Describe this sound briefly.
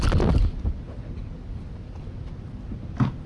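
A dog licking a small camera right against its lens and microphone to get at a treat smeared on it. The tongue strokes scrape and smack in rapid runs.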